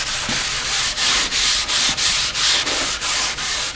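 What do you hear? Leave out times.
Fine steel wool rubbing oil into a camphor laurel wood slab, in rhythmic back-and-forth strokes with a dry, hissing scrub. The steel wool polishes the timber as it works the oil in.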